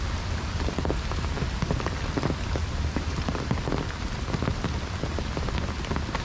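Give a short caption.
Heavy rain drumming on an umbrella: a steady dense hiss with many sharp drop taps throughout.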